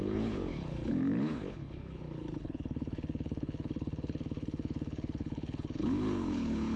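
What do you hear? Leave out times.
Enduro dirt bike engine running under way, the throttle opening and closing in repeated rising and falling revs.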